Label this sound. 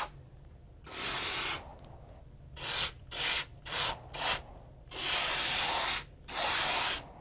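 spray foam gun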